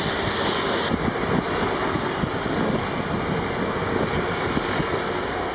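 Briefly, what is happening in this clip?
Steady din of a tracked Sandvik mobile rock crusher running while an excavator feeds it.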